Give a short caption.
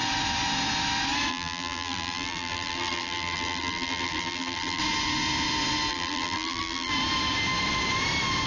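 FPV quadcopter's motors and propellers whining, heard from the onboard camera, over a constant rush of wind and prop wash. The pitch rises and falls slightly as the throttle changes.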